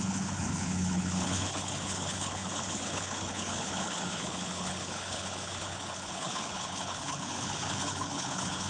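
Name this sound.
combine harvester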